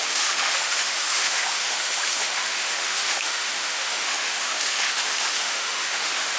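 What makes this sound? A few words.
water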